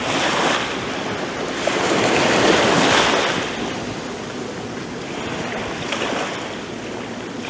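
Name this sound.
ocean waves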